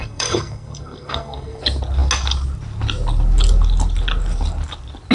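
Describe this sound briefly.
Close-miked mouth sounds of eating bakso aci, chewy tapioca balls, meatballs and noodles in broth: chewing with many small wet clicks.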